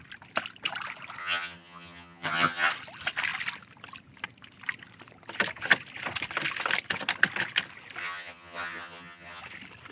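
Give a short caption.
Sea water lapping and sloshing against the hull of a small outrigger canoe, irregular and uneven, with scattered light knocks.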